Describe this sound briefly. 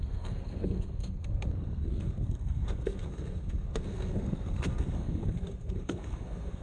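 Wind buffeting the microphone over the rushing and splashing of whitecapped chop against the bow of a Peinert X25 racing shell under oars, with many short splashes along the hull.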